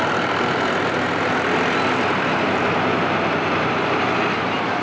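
Tractor diesel engines running steadily and loudly at a tractor pull's start line, a dense even noise over a low hum. The sound begins to fade right at the end.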